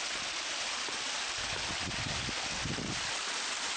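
Stream water rushing over rocks: a steady, even noise, with a few low rumbles about two and three seconds in.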